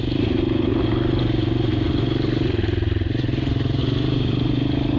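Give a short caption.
Honda XR200 single-cylinder four-stroke engine running under way on a trail ride, as heard from the bike itself.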